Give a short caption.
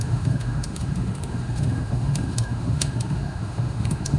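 Small wood campfire crackling, with irregular sharp pops and snaps over a low steady rumble.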